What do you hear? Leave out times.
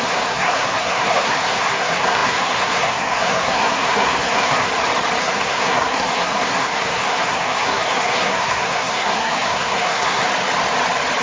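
An 18-inch axial fan with a 750-watt, 1400 rpm electric motor running steadily at full speed: an even rush of air with a constant whirring hum of several steady tones.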